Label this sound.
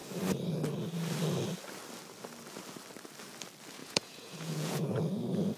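dog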